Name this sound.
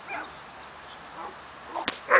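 dog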